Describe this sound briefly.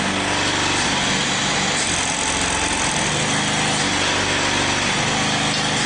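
Steady mechanical running of a feed hopper's air-operated shaker (Thayer Scale Bridge Breaker) and its feed machinery.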